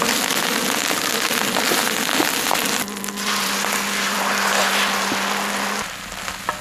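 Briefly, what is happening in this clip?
Meat and diced bell peppers sizzling on a large round disc griddle over a propane burner, with clicks and scrapes of a utensil stirring the food.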